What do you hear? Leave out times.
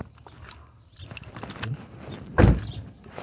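Rubbing, clicks and knocks of a handheld phone being jostled while its holder slides down.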